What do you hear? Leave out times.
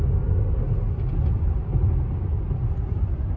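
Loud, steady road and tyre rumble inside the cabin of a 2019 Tesla Model X accelerating hard from about 36 to 66 mph, with no engine note.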